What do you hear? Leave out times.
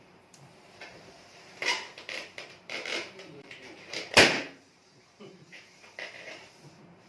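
Rubber balloons being blown up by mouth: short, forceful puffs of breath pushed into the balloons in groups of two or three.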